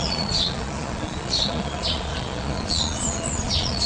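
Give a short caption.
Small songbirds chirping in the background.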